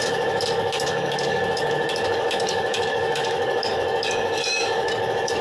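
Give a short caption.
Irregular light metallic taps and clicks of hand tools on metal.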